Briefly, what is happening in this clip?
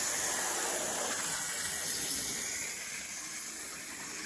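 CNC waterjet cutting machine's high-pressure jet cutting a metal plate.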